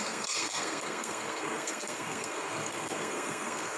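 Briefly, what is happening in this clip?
Chopped garlic sizzling in a little hot oil in a wok.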